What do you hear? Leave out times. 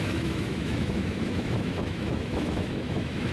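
Canadian National freight train of tank cars rolling past: a steady rumble and clatter of steel wheels on rail.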